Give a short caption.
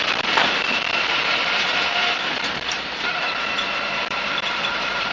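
Land Rover Series 3 109 breakdown truck on the move, heard from inside the cab: steady engine and road noise.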